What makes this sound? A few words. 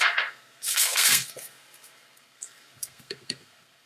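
clicks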